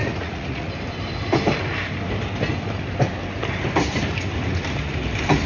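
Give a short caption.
Passenger train coaches rolling past on an adjacent track.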